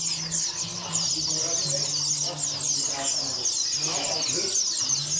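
Many caged songbirds chirping and twittering at once, a dense unbroken run of quick high chirps, with people talking behind.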